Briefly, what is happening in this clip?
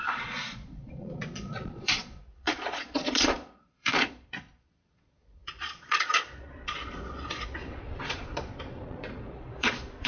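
Scattered sharp clicks and light clatter of small tools and parts being handled.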